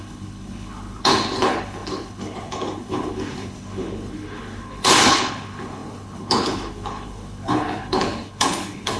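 Pliers clicking and knocking against the front connector fittings of a Soprano laser machine: a knock about a second in, a sharp, loud one about four and a half seconds in with a short ring after it, then a run of lighter taps.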